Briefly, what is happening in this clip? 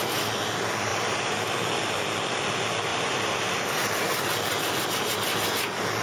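Gas blowtorch flame burning steadily with an even, unbroken hiss, played on a car body seam to melt out the lead filler.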